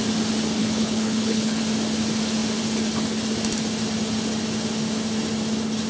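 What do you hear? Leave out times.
Small engine of a Karumo GC-K300 slope mower running steadily at an even pitch.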